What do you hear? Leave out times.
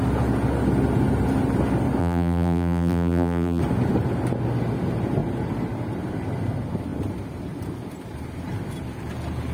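Motor vehicle engine running steadily, heard while driving.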